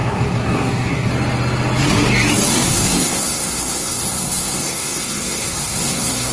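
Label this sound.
sawmill engine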